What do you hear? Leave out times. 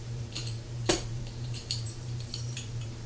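A few sharp clicks and taps from small hand tools being handled and set down, over a steady low hum.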